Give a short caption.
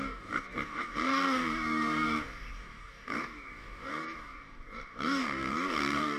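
Honda CRF450 dirt bike's single-cylinder four-stroke engine revving hard in repeated bursts, its pitch climbing and dropping as the throttle opens and closes, heard from the rider's helmet.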